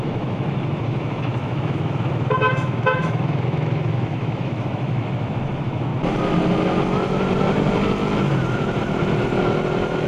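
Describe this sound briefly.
Riding noise from a Suzuki Satria F150 motorcycle: the single-cylinder engine running under a steady rush of wind and road noise.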